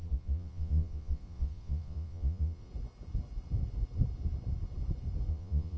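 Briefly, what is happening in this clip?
An uneven low rumble on the microphone with a faint steady high whine.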